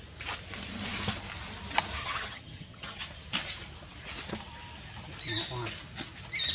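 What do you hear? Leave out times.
Irregular crinkling and rustling of a paper wrapper handled by a long-tailed macaque.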